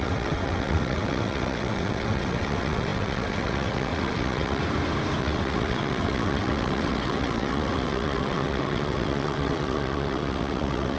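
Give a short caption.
DAF XF 460 Euro 6 tractor unit's straight-six diesel engine idling steadily.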